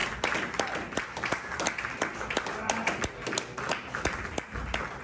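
A small audience applauding, the separate hand claps quick and irregular.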